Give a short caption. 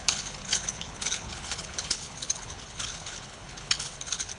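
Birds chirping over a steady outdoor hiss.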